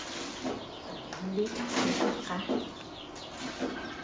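A chicken clucking briefly, once or twice, over light clicks and rustles of hands handling garlic and a plastic bag on a metal tray.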